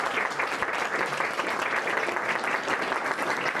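Audience applauding: many people clapping steadily together.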